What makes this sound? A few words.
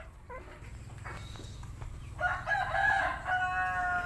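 rooster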